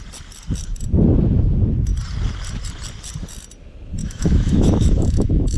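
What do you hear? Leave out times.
Spinning reel being cranked fast to bring in a hooked redfin perch, its gears giving a rapid whirring click, over a heavy low rumble of wind on the microphone.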